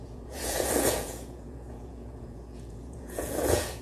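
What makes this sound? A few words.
noodle slurping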